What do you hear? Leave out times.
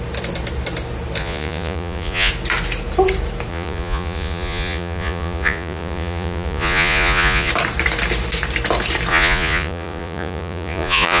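Computer keyboard being typed on in irregular runs of keystrokes with short pauses.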